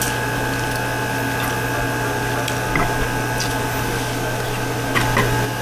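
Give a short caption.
Close-miked eating sounds: wet chewing and squishing of noodles, with scattered short clicks as a metal fork scrapes and taps on a wooden board, over a steady low hum.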